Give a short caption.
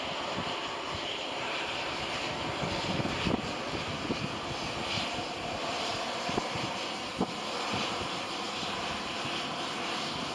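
Airbus A320's jet engines running at high power on the takeoff roll: a loud, steady jet noise that swells gradually.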